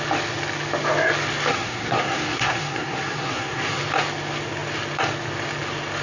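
Mashed pumpkin curry sizzling in a pan as a spatula stirs it, with a few sharp knocks and scrapes of the spatula against the pan.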